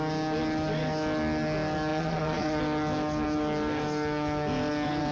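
The 400-horsepower Lycoming engine and propeller of a Pitts Viper aerobatic biplane running on a low pass: a loud, steady drone with many even overtones and no change in pitch.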